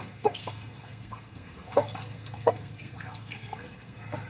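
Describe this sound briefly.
Domestic chickens, a rooster with hens, clucking.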